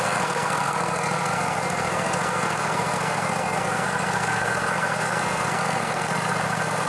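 Engine idling steadily, with a faint higher whine that drops a little in pitch just after the start.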